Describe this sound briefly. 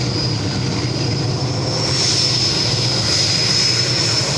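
Modified pulling tractor running at full power as it drags the weight sled down the track.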